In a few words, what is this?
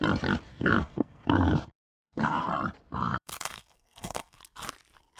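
animal chewing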